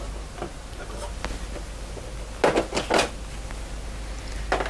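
The top cover of an Olympia ESW 100-KSR electric typewriter being lifted off and handled. A few sharp knocks and clatters sound, two close together about two and a half seconds in and another near the end, after a couple of faint clicks.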